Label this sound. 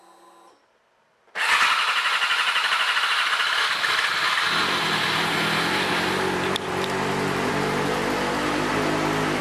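motorcycle engine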